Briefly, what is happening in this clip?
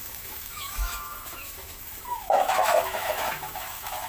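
Chicken-heart skewers sizzling over a charcoal grill, with a few short louder bursts.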